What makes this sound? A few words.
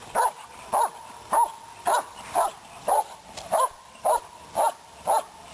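dog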